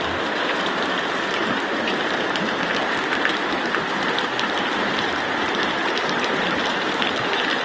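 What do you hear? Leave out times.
Steady rush of a rain-swollen, muddy stream in flood, mixed with heavy rain falling, with a few scattered ticks.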